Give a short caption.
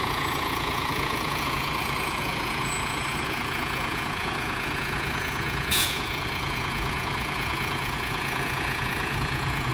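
Diesel engine of a Mercedes-Benz Citaro city bus idling steadily at a stop.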